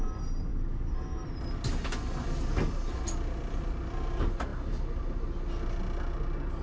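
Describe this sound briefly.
City bus engine running and road noise while driving, heard from inside the bus.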